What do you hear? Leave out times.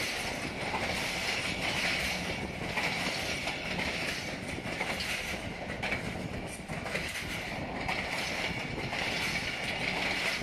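Passenger train coaches rolling slowly over worn, run-down track: wheels clattering over the rail joints and the coach rattling, with a steady high-pitched whine above the clatter.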